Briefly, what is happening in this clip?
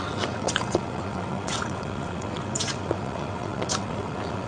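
Close-miked eating sounds: a person biting and chewing adobo chicken drumstick and rice, with many short, sharp clicks and smacks of mouth and fingers scattered through.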